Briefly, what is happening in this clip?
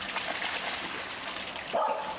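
Several dogs barking and yipping in rough play, short barks coming in quick runs throughout.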